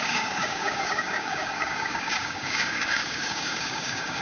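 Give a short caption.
Bandsaw running and cutting through a thick block of wood: a steady machine whir with hiss and scattered ticks.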